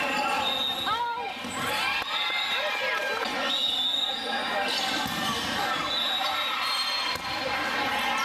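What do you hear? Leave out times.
Indoor volleyball rallies in a large gym: the ball being struck and bouncing, amid a constant mix of players' and spectators' voices calling out, with the echo of the hall.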